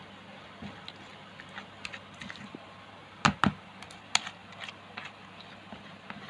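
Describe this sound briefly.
Plastic spoon stirring and scraping a thick, wet bait paste in a plastic bowl: irregular soft clicks and scrapes.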